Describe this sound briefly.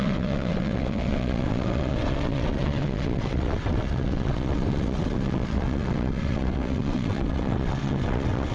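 BMW S1000XR's inline-four engine running under way.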